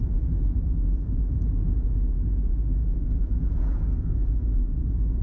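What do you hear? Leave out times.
Low, steady rumble of a car's engine and tyres heard from inside the cabin while driving at an even speed.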